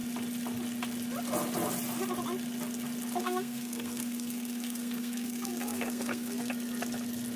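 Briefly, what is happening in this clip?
Skinless longganisa sausages sizzling steadily in oil in a nonstick frying pan.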